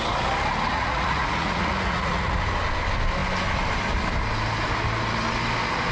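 Large diesel vehicle engine idling steadily, with a constant hiss over a low hum that shifts slightly in pitch now and then.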